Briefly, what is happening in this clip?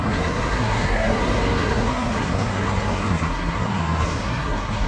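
Race car engine running hard at race pace, climbing in pitch again and again as it pulls up through the gears.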